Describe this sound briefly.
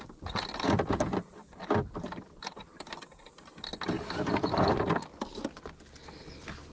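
Handling noise of fishing gear in a plastic kayak.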